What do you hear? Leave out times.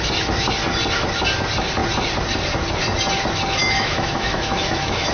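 A hand-held sharpening stone rubbed back and forth along the steel edge of a hewing hatchet, a continuous scratchy rasping. The top of the edge is being honed because it didn't feel quite as sharp as the rest.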